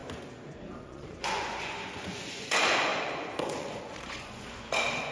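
Stocksport stocks knocking: sharp clacks of stocks landing on the lane and striking other stocks, four hits in all, the loudest about three seconds in. Each hit rings on in the hall's echo.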